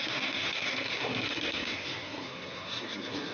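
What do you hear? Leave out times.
FDM 3D printer printing: its stepper motors whir and buzz in a shifting rhythm as the print head moves, over the steady hum of its cooling fans.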